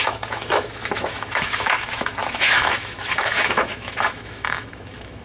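A folded glossy paper poster being unfolded and handled: irregular rustles and crinkles of stiff paper, dying down near the end.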